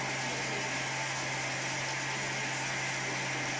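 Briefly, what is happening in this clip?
Electric countertop blender running steadily at full speed, blending avocado, banana and milk into a thick smoothie.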